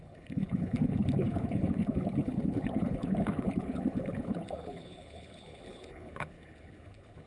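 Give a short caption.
Scuba diver breathing through a regulator underwater.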